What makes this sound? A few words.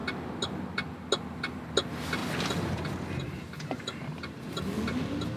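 turn signal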